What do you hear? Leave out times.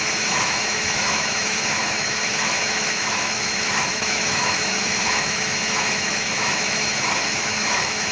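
Electric drill running steadily, spinning a blind-rivet pin while a flat file scrapes along it to taper it into a carburettor jet needle.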